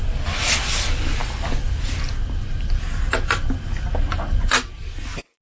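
Metal spoons scraping dessert off a ceramic plate and out of a cup, with a few sharp clinks of spoon on dish past the middle, over a steady low hum.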